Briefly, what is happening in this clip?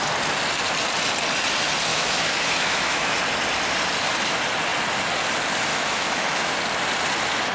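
Steady rushing of floodwater pouring through a hydroelectric dam's open spillway gates and churning in the river below, the dam discharging a major flood.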